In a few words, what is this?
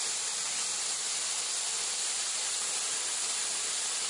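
waterfall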